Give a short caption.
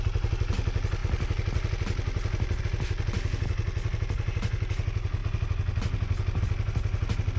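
Honda CB150R single-cylinder engine idling steadily, recorded close up, running on a fresh fill of 100% cooking oil in place of engine oil, which the owner finds makes it run smoother.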